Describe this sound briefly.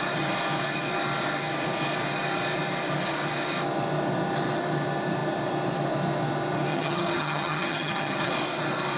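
Bench grinder wheel grinding a high-speed steel lathe tool bit, a steady abrasive hiss and rasp of steel against the wheel.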